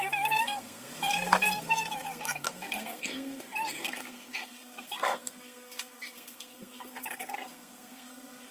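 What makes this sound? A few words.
puppy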